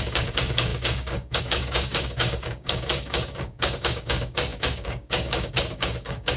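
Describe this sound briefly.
Typing on a 1964 Smith Corona Classic manual portable typewriter: quick clattering keystrokes in runs, broken by short pauses. The machine types smoothly and is mechanically sound.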